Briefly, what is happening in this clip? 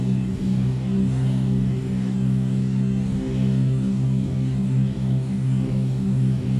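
Twin piston engines and propellers of a Cessna 310R running steadily in cruise flight, heard inside the cabin as a loud, even drone with a fast, regular throb.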